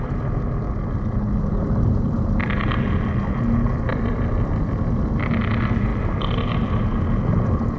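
Steady low underwater rumble of ship noise, with a faint steady hum under it and a few short higher hissy layers that come and go from about two seconds in.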